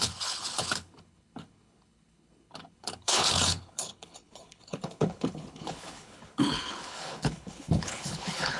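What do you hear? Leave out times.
A cordless driver runs in short bursts, backing screws out of a small sheet-metal access cover on an air handler's cabinet.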